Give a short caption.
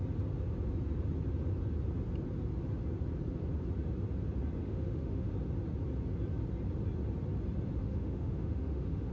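Cabin noise inside an Airbus A320-216 in flight: a steady low rumble of airflow and the CFM56 engines, heard from a seat beside the wing.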